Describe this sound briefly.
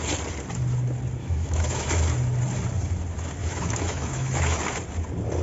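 Palm fronds rustling and scraping as they are pulled and woven into a shelter wall, with a few light clicks.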